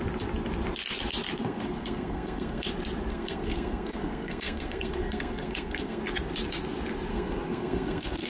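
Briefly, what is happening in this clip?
Trading cards handled and set down on a stack, with crinkling and tearing of a foil card-pack wrapper.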